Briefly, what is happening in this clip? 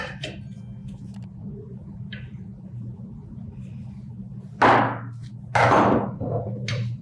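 Scattered light metallic clicks and taps as a flat chisel pries at the cut-off hook of an old iron scale part held in a bench vise, over a steady low hum.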